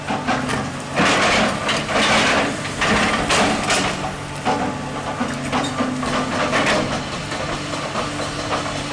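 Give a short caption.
Komatsu PC300LC hydraulic excavator's diesel engine running steadily under load, with repeated loud bursts of roots and wood breaking and soil crunching as the bucket and thumb tear stumps out of the ground.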